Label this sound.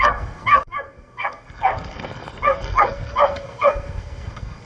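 dog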